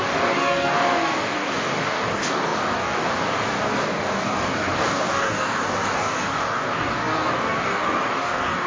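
Steady engine noise from running machinery, an even din with no clear rhythm, and a faint click about two and a half seconds in.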